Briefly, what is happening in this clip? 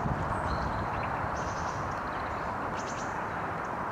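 High, thin songbird calls.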